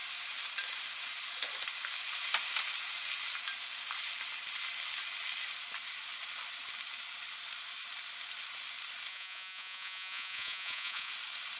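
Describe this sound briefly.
Minced pork sizzling as it fries in a pan, stirred with a wooden spatula, with a few sharp clicks as it is stirred.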